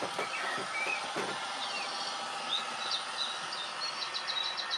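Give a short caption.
Recorded birdsong, many short chirps and gliding calls, played from a model railway's 'twittering tree' sound module over a steady hum.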